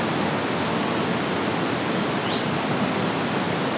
An Sanctóir, Ballydehob, Co. Cork, Ireland - World Listening Day 2020 - a sound collage from Ballydehob
A short soundwalk in the secluded nature reserve around the An Sanctóir Holistic Community Centre in the heart of West Cork. Take your ears for a walk. Walk and listen. Listen again. Live. Enjoy!